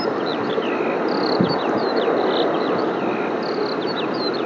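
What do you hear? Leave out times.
Distant Eurofighter Typhoon's twin jet engines, a steady rumble as the jet approaches, with many small birds chirping rapidly over it.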